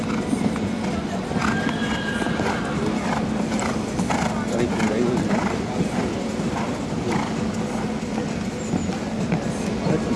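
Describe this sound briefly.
Horse's hoofbeats at a canter on a sand arena, a muffled, irregular run of thuds.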